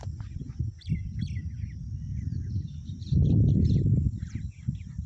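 Small birds chirping, short scattered calls, over a low rumble on the microphone that swells loudest about three seconds in.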